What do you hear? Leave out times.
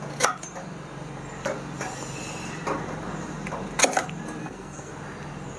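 Kitchen knife cutting the stems off fresh okra.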